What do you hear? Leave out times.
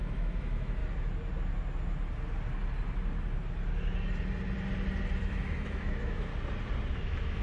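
Steady low rumble of a car's engine and tyres heard from inside the cabin while driving on a wet, flooded road.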